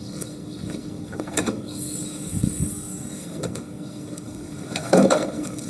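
Citroën Saxo hatchback tailgate being unlatched and opened, then gear handled in the boot: a few clicks and knocks, with the loudest sharp knock near the end as a bag is lifted out. A faint steady hum runs underneath.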